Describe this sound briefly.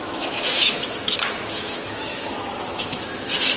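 Cut pieces of EPS foam rubbing and scraping against each other as they are slid out of the block by hand, in irregular scratchy bursts, with a couple of sharp clicks.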